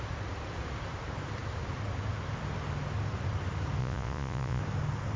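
Fast river current rushing steadily over a shallow riffle, with a low rumble underneath.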